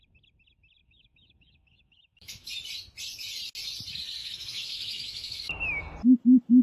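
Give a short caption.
A string of wild animal calls, mostly birds. First comes a fast, high trill.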